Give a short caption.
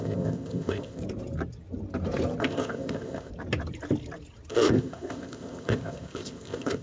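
Fishing handline being hauled in hand over hand, with scattered knocks and clicks of line and gear against the boat over a low steady hum.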